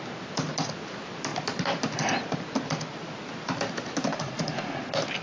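Computer keyboard being typed on: a dozen or so faint, irregularly spaced keystrokes as a short command is entered.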